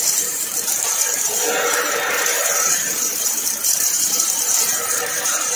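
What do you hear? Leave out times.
Robotic MIG welding arc from an OTC welding robot, burning steadily with a crackling hiss.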